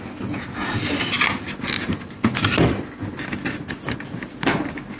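A few sharp clicks and scrapes of a circuit board being handled as the desoldered inverter transformer is pulled out of its holes, the loudest near the middle.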